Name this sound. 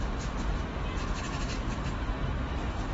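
paintbrush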